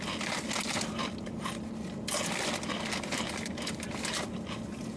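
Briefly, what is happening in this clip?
Crunching of Takis rolled tortilla chips being chewed with the mouth full, a quick run of crackly crunches. A faint steady low hum runs underneath.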